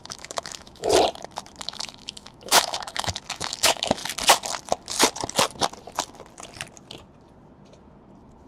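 Foil trading-card pack wrapper crinkling and crackling as it is torn open and handled, in quick, irregular bursts that stop about seven seconds in.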